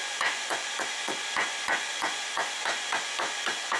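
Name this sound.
hammer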